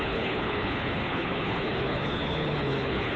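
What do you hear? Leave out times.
Syma X5C quadcopter's small brushed motors and propellers whining steadily, heard up close from the drone's own onboard camera.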